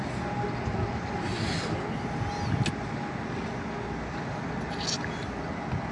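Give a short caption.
Swing bridge's drive machinery running as the road deck swings closed, a steady sound with a constant high tone, broken by a few short clicks and knocks.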